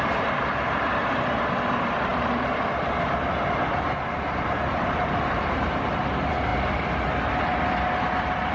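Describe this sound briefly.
Boeing 787-9 airliner's jet engines at climb power after takeoff, heard from the ground as a steady, even noise.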